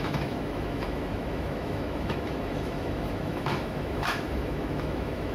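Handling noise at a hand-cranked pasta machine as a sheet of noodle dough is taken off the rollers and laid on a wooden board: two sharp clicks about half a second apart around three and a half seconds in, with a few fainter ticks, over a steady low room rumble.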